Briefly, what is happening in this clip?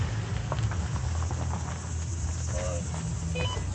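Toyota Tacoma pickup driving along a gravel dirt trail: a steady low rumble of engine and road noise, with the tyres crunching and crackling over gravel and small rocks.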